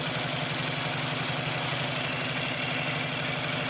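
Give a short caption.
Consew P2339RB double-needle walking-foot industrial sewing machine running steadily, stitching through a single layer of vinyl with a fast, even rhythm of needle strokes.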